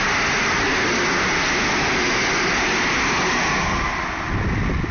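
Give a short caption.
Electric multiple-unit commuter train running past the platform at speed.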